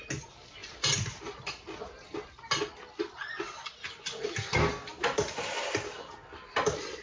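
Scattered clicks and knocks of utensils against bowls and dishes at irregular intervals, some ringing briefly.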